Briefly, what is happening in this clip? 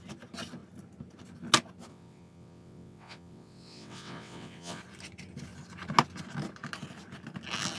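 Hands handling cardboard packaging and black plastic telescope-kit parts: a few separate clicks and taps.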